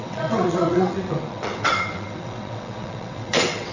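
Tableware handled during a meal: two small clicks early on, then one sharp clack near the end, the loudest sound here. Brief low talk comes before them.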